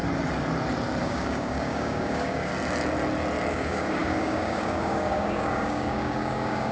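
Several thunder stock dirt-track race cars driving round the oval, their engines running together in a steady, loud, overlapping drone of many engine tones.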